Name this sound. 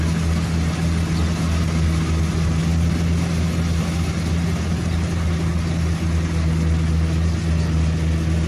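harvester engine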